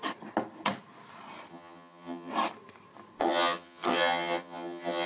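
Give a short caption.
Kitchen knife chopping onion on a wooden cutting board.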